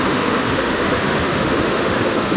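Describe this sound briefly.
Small, fast-flowing stream rushing over rocks: a steady sound of running water.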